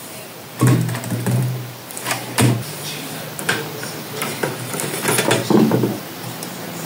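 Light clicks, taps and rattles of stationery being handled on a desk: pens knocking together and against a wire-mesh pen cup as one is drawn out. The taps come in irregular clusters, the busiest near the end.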